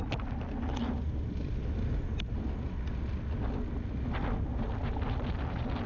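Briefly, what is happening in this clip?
Riding noise of a mountain bike picked up by a GoPro: a steady rush of wind and tyre rumble, with many sharp rattles and clicks from the bike.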